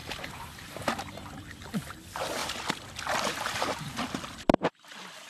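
Water sloshing and splashing in irregular surges, with scattered clicks. Near the end comes a sharp crack, the loudest moment, and the sound briefly cuts out.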